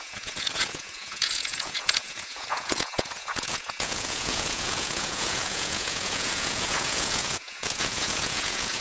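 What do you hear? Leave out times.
Stick (shielded metal arc) welding.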